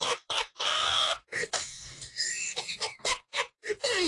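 A man laughing hard, in a run of short, uneven bursts with brief gaps between them.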